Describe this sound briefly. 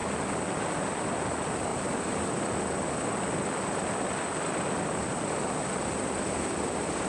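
Drone motors and propellers running steadily in flight, heard through the microphone of the camera it carries: a dense, even rush with a constant high-pitched whine.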